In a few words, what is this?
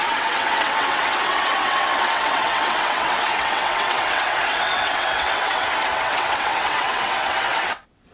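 applause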